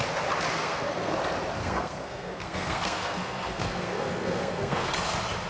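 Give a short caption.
Skateboard rolling around a bowl, a continuous wheel rumble broken by several sharp clacks as the board's trucks and wheels hit and scrape the coping.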